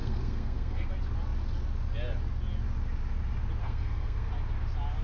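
Stock JDM Honda B20B non-VTEC four-cylinder idling steadily through a Vibrant aftermarket exhaust, heard from inside the Civic's cabin. Brief voice sounds come twice over the engine's low steady drone.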